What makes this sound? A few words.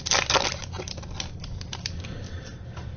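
card pack wrapper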